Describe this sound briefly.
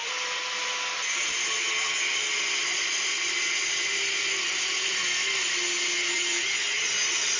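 A few light clinks as steel plates are handled.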